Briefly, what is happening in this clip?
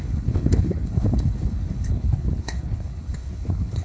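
Outdoor street ambience.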